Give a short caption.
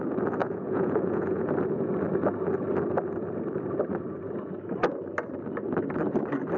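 Wind rushing over the microphone of a phone mounted on a moving bicycle, with the rumble of the ride along the street and frequent small clicks and rattles from the bike.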